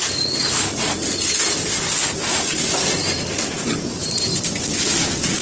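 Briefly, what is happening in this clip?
Hands crushing soft, dry cement-powder balls.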